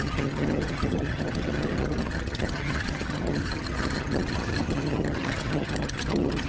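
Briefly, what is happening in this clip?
Mountain bike ridden over a grassy, stony double track, heard from a handlebar-mounted camera: steady tyre rumble and crunch with frequent rattles and knocks, and wind buffeting the microphone.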